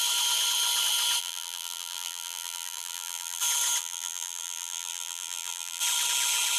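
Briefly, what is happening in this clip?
Bandsaw with a 3/8-inch blade at very low tension and no side guides ripping a log on a sliding sawmill carriage: a steady cutting hiss over the whine of motors. The dust collector runs alongside it.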